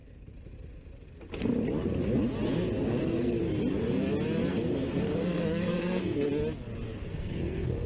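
Two-stroke dirt bike engines, including a KTM EXC 125, running at a race start. They idle at first, then about one and a half seconds in several engines rev hard together, pitch rising and falling over one another, and ease off a little near the end.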